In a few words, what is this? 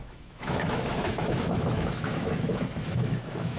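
plastic wrap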